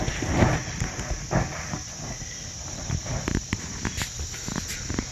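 Insects calling steadily in the background, with scattered soft thumps and rustles as a foal steps on the dirt and nudges and mouths a large fabric-covered ball, a small cluster of knocks coming near the end.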